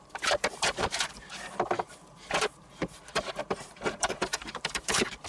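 Rotisserie spit rod and its steel meat fork clinking and rattling as they are worked onto a stuffed whole chicken, striking the stainless tray: a run of sharp, irregular metal clicks and knocks.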